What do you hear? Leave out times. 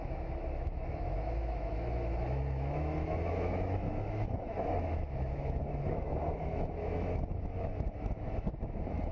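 Car engine pulling away from a stop.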